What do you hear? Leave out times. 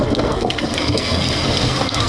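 Scuba diver breathing through a regulator underwater.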